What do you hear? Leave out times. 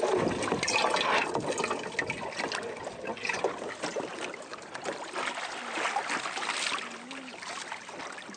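Water splashing and washing against the hull of a Hobie trimaran sailing kayak under way, in uneven surges with many small splashes.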